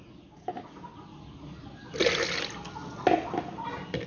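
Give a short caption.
Coconut milk being poured, a glassful at a time, into an aluminium pot. Liquid splashing and trickling is broken up by occasional sharp knocks of the glass and utensils against the pot.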